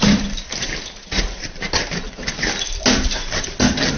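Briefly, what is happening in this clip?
Irregular crunching impacts on ice, some much louder than the rest.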